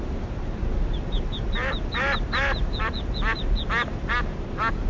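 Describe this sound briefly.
Dolphin chirps and whistles.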